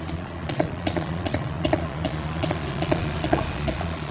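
Metal spoon ticking against the side of a glass bowl while stirring cake batter: quick, irregular ticks, about four a second.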